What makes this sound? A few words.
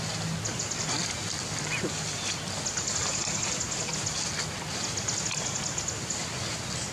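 insect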